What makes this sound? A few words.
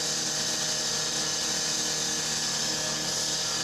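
rotary saw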